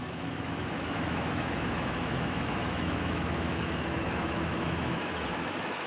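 Light floatplane's engine and propeller noise swelling up over a couple of seconds, holding, then easing off about five seconds in.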